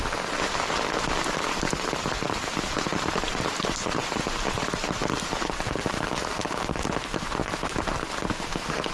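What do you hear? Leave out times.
Steady rain: an even hiss with many close drops striking sharply and irregularly on top.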